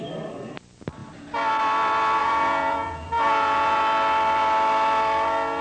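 Two short clicks, then a train's air horn sounding a steady multi-note chord, with a brief break about two and a half seconds in before a long held blast.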